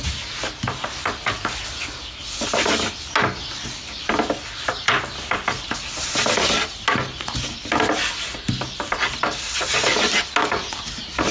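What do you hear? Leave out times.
A rolling pin knocking and rubbing against a board as dough is rolled out.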